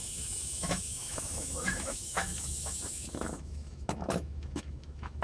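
A steady hiss that cuts off suddenly a little over three seconds in, with scattered light clicks and knocks of metal from hand work on a steel car wheel.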